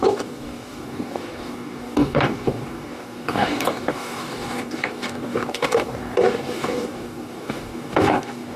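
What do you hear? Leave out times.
Handling noises at a workbench: scattered light clicks, taps and a few sharper knocks as a plastic model-aircraft engine cowl and paper template are moved about.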